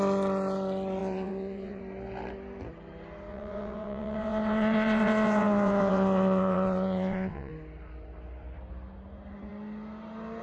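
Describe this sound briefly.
BTCC touring cars' turbocharged 2-litre four-cylinder engines at full throttle as several cars pass one after another, in about five loud swells. Each engine note climbs and steps in pitch at gear changes, with a couple of sharp exhaust cracks.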